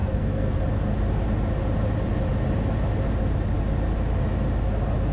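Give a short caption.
Aeroprakt A-22 Foxbat ultralight in flight, heard from inside the cockpit: engine and propeller running at a steady drone.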